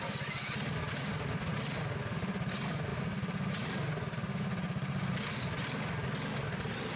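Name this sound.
go-kart engine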